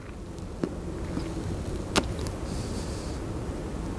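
A man draws on a cigar and blows out the smoke, very quietly, over a steady low rumble like distant traffic. There is one soft click about two seconds in and a brief soft hiss a little before three seconds.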